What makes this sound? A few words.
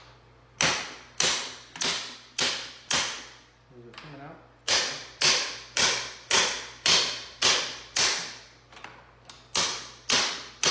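hammer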